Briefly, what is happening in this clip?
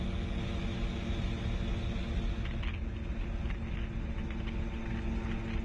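Gyrocopter engine and propeller running at steady full take-off power, a loud even drone with wind rush over the microphone, through the take-off roll and climb-out.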